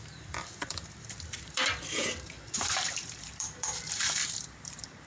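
Cold water poured and splashing over a hot, lidded tin can. A sharp metallic crack about one and a half seconds in is followed by several splashing bursts and further clicks as the can crumples inward, its steam condensing in the sudden cold.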